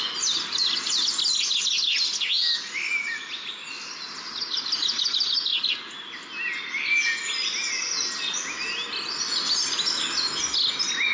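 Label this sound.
bird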